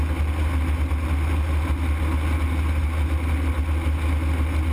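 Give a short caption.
Ultralight aircraft's engine running steadily in flight.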